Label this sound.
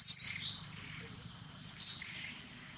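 bird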